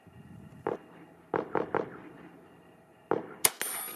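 Short metallic clicks and knocks as a break-action shotgun is loaded and closed. Near the end comes a sharp gunshot: a 17 HMR round fired through an 8-inch Short Lane rifled caliber adapter in an H&R Topper 88 single-shot 12 gauge shotgun, with a second sharp crack about half a second later.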